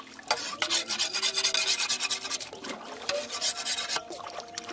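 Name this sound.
hoe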